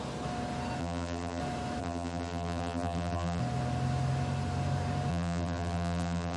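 Fire engine running steadily, a constant mechanical drone with a steady whine over it. A deeper hum swells about halfway through and eases near the end.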